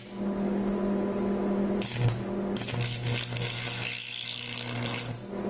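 Carbon arc drawn between two graphite rods on an old AC tombstone transformer welder set to 120 amps: a harsh crackling buzz, struck briefly at the start, again about one and a half seconds in, then held for about two and a half seconds before breaking off. The welder's transformer hums steadily underneath.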